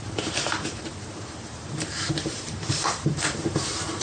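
A sheet of origami paper being folded and creased by hand: faint rustling with a few short, crisp paper clicks, the strongest two about three seconds in.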